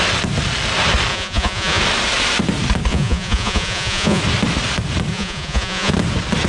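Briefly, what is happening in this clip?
Aerial firework shells bursting one after another in a dense, unbroken barrage.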